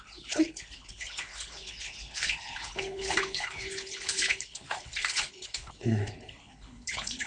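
Cut potato pieces being washed by hand in a steel bowl of water: irregular splashing and sloshing as the hands rub and stir them.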